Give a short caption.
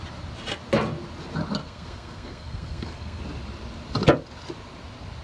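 Steady low rumble of outdoor background noise, broken by scattered short knocks and clicks.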